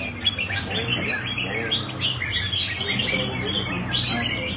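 Caged red-whiskered bulbuls singing, with many overlapping chirps and short warbled phrases, over low background talk.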